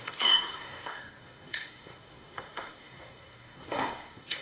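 A few scattered light clicks and taps of ceramic bowls and spoons being handled at a dinner table while someone eats. The loudest click comes just after the start, with quieter ones spread through the rest.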